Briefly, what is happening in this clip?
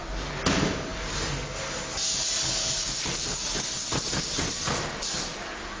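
Bookbinding workshop noise: several bursts of hissing over a steady low rumble.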